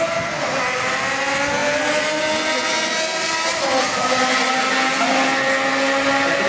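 T-Rex's Kawasaki 1400 inline-four motorcycle engine revving hard as the vehicle accelerates through a cone course. Its note climbs and drops back several times with the throttle and gear changes, sounding more like a sport bike than a car.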